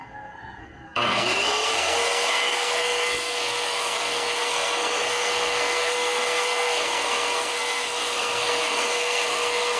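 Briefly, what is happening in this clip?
Electric circular saw starting with a quick rising whine.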